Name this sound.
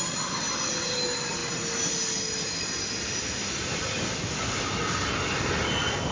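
freight train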